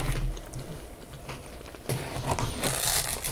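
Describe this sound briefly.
Close-miked chewing and mouth sounds from eating a Korean corn dog, with scattered crunches and clicks.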